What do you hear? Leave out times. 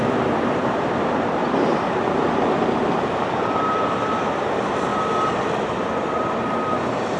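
Caterpillar excavator's diesel engine running steadily at a construction site.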